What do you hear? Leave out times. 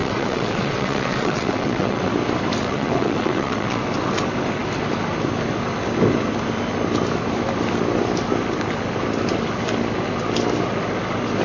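Steady rumble of a running motor.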